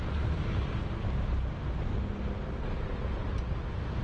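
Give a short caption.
Street traffic: a steady low rumble of cars passing on a busy road.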